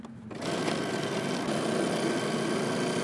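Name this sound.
sewing machine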